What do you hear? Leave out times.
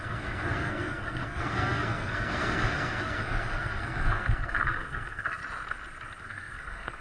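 Mountain bike riding fast down a rough trail of loose slate: tyres rumbling and crunching over stones and the bike rattling, with wind rushing over the microphone.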